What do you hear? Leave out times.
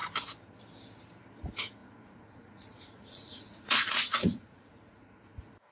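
Small parts of a pair of gold metal-framed sunglasses (lenses, frame, temple arms) being handled and set down on a table: scattered light clicks and clatters in several short flurries, the loudest late on.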